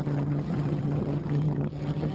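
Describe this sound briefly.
DJI Phantom 2 quadcopter's motors and propellers humming loudly right by the onboard camera, a steady buzz whose pitch slides up and down several times as the motors speed up and slow down. Rushing noise lies over it in the first part.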